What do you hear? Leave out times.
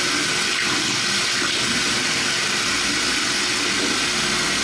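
Single-lever mixer tap running full, a steady stream of water splashing into a ceramic washbasin.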